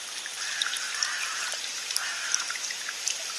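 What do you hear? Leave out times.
Steady rain falling on wet grass and puddles: an even hiss with many small drip ticks scattered through it.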